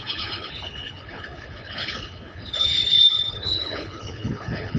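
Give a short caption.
Goods wagons of an Indian Railways freight train rolling past, their wheels squealing in high tones that come and go over a steady rolling noise.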